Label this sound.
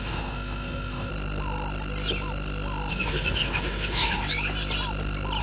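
animal call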